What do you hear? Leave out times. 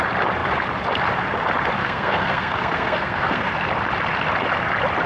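Bicycle tyres rolling through shallow floodwater on a paved path: a steady rush of splashing and spray.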